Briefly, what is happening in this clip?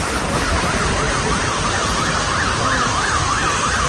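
Emergency vehicle siren.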